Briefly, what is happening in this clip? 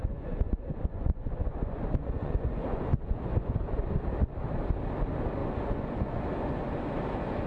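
Vehicle driving along a road.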